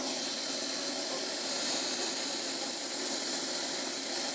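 Miniature turbine engines of a large radio-controlled model twin-jet running at idle: a steady high-pitched whine that creeps slightly upward in pitch, over a rushing hiss.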